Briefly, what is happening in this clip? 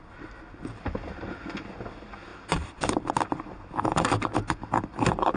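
Fingers handling a 360° camera right at its microphone.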